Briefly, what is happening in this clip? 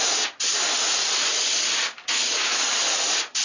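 Siphon-feed airbrush spraying a coat of blue paint.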